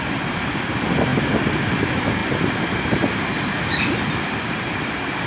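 Freight train of covered hopper wagons rolling slowly past, a steady rumble of steel wheels on the rails.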